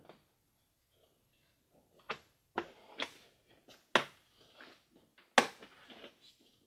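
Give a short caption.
Small plastic Thomas Minis toy trains clattering as they are handled and dropped into the hard plastic compartments of a Thomas Minis Collector's Play Wheel storage case, in a few irregular bursts of clicks.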